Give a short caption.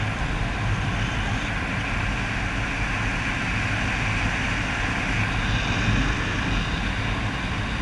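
Steady rush of wind over the microphone of a paraglider in flight, with a low rumbling buffet.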